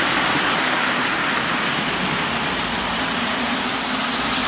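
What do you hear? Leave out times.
Standard gauge tinplate electric toy trains running on three-rail steel track: a steady metallic rolling rumble of wheels and motors, which swells a few times as a train passes close by.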